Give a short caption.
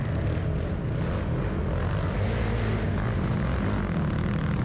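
Racing ATV engines revving hard and running under load as quads climb a steep dirt hill, the pitch rising and falling again and again as the riders work the throttle.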